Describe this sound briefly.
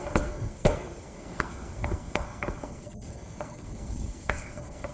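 A utensil stirring and scraping in a frying pan.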